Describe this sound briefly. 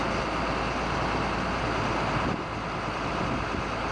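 Caterpillar 3116 6.6L inline-six turbo diesel of a bucket truck running steadily at idle.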